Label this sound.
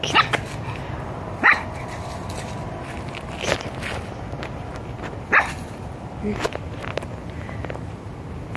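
dog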